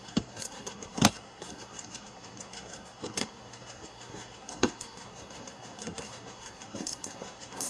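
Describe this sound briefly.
Irregular sharp clicks and clinks of a screwdriver working bolts in a hard plastic wagon bed, metal tapping and scraping against the plastic, over a steady faint tone.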